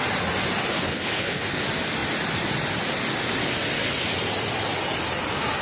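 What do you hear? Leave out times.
Small waterfall cascading over rocks into a shallow pool: a steady rush of falling water.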